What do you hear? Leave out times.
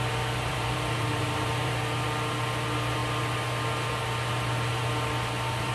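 Steady electrical-type hum under a layer of hiss, with several constant tones and no change in level.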